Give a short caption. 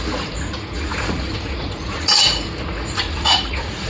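Chicken being mixed by hand with its marinade in a bowl, with several clinks and knocks against the dish.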